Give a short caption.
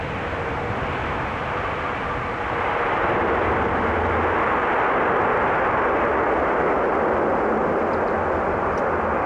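Airbus A400M's four turboprop engines and propellers running loudly as the aircraft rolls out down the runway after landing.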